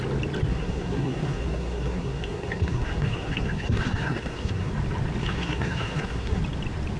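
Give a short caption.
Sea kayak paddle strokes on calm water: the blades dipping and dripping and water trickling along the hull.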